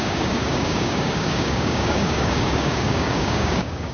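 Steady loud rush of fast, churning whitewater pouring past a concrete sluice pillar. It cuts off suddenly near the end, leaving a much quieter open-air background.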